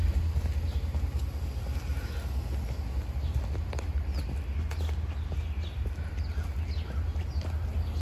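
Footsteps on a concrete sidewalk strewn with fallen cherry petals, over a steady low rumble on the microphone, with a few short bird chirps in the background.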